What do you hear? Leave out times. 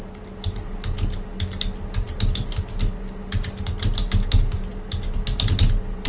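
Typing on a computer keyboard: a run of irregular keystrokes as a terminal command is typed out, over a faint steady hum.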